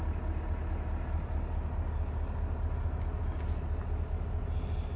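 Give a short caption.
Diesel engine of a Tata Novus concrete mixer truck idling steadily, with a low even hum.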